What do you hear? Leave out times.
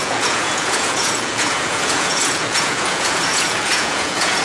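Paper cup forming machine running at speed: a loud, steady clatter of rapid metallic clicks and knocks from its turret and forming mechanism.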